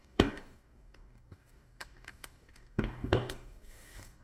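Wooden gift chest being handled on a glass tabletop. It thunks down once about half a second in and twice more close together about three seconds in, with light taps and clicks between.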